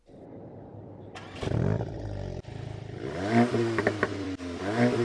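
Mk8 Volkswagen Golf GTI's 2.0-litre turbocharged four-cylinder engine and exhaust, revving up as the car accelerates, its pitch climbing twice in the second half.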